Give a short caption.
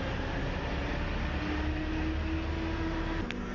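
A tug's engine running steadily under the bow, its note slowly rising and falling as the throttle is worked.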